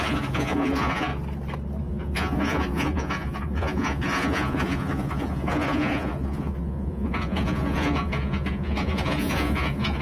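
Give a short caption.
New Holland 50.2 mini excavator's diesel engine running steadily, while split firewood logs clatter and knock against one another in irregular bursts as the machine shifts the pile.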